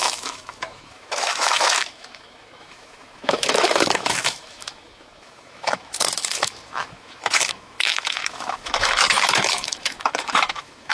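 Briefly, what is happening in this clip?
A car tyre rolling over and crushing one object after another, including gel beads, a plastic toy train and a jelly-filled stick. About a dozen short bursts of cracking and crunching with sharp snaps, separated by brief quiet gaps.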